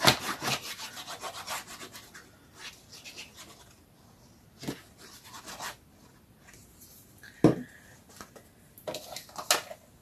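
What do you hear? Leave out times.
Paper and cardstock being handled and rubbed against a craft work surface.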